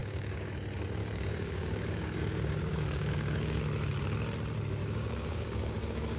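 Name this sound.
car engine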